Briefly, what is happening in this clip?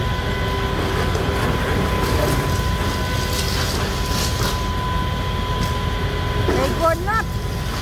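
Demolition excavator working.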